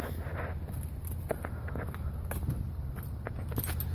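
Footsteps on asphalt, a few soft scuffs and ticks over a steady low hum.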